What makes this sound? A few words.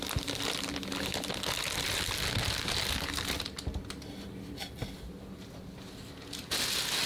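plastic bag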